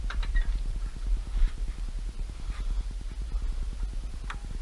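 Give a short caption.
A New Holland T6.155 tractor's bonnet being closed: a few light clicks.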